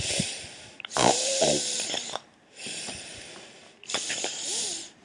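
A person snoring: several long, hissy breaths in and out, one of them with a wavering whistle.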